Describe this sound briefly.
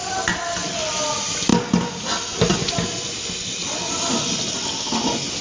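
Kitchen tap running into a sink while dishes are washed, with sharp clinks and knocks of pots and dishes here and there.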